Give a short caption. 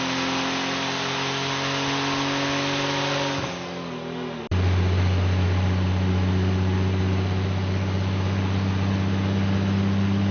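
A car engine revving up and down under a tyre-smoking burnout.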